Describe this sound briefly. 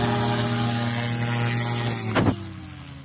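Goblin 380 electric RC helicopter hovering, its motor and rotors giving a steady pitched whine.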